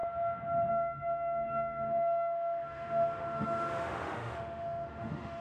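Federal Signal 2001-SRN single-tone warning siren sounding a steady alert tone of about 680 Hz, heard from about half a mile away as its horn slowly rotates. A rush of noise swells and fades about two and a half to four and a half seconds in.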